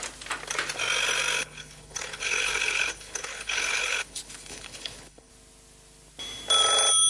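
Rotary telephone being dialled: the dial whirs back three times in a row. Near the end a telephone bell starts ringing.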